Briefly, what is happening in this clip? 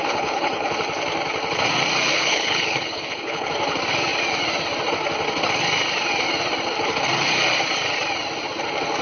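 Air-cooled motorcycle engine idling steadily, with the alternator charging the battery at about 14 volts.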